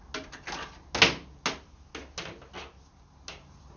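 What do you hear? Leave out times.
Handling noises at a wall.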